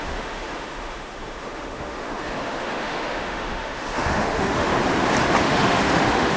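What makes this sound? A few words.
ocean waves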